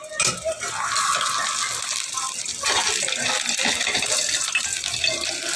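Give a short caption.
Beaten egg frying in hot oil in an aluminium wok.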